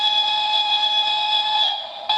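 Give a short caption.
O gauge model train running on curved track, with a long, steady, high whistling tone.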